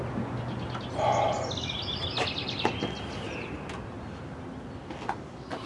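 A songbird singing a quick run of high chirps from about a second in until about three seconds, with a few light clicks scattered through.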